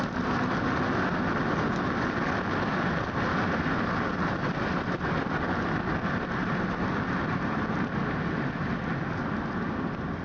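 Car driving on a wet road, heard from inside the cabin: steady engine and tyre noise with a hiss of wet pavement. It fades over the last couple of seconds.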